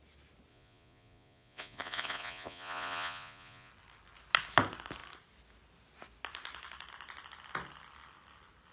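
A small light ball, batted by a cat, bouncing and skittering on a wooden floor: three runs of quick clicking bounces that come closer together as they die away. The first is about two seconds in, the loudest comes near the middle, and the last is a little later, followed by a single knock.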